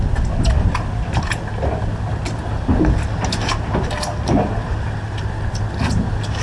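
Fishing boat's engine idling with a steady low hum, under scattered light clicks and knocks of gear on the deck. A loud thump comes right at the start.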